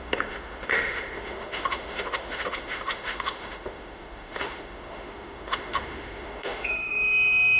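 Plastic clicks and taps as a cable connector is pushed and locked into the Anova TPB4500 pruning shears' battery pack. Then a sharp switch click and a steady high beep of about a second as the battery pack powers on.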